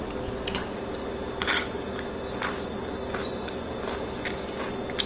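A person chewing a mouthful of cookie-dough hummus dip, giving a few scattered small wet mouth clicks and smacks over a faint steady hum.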